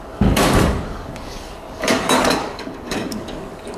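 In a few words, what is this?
handling noise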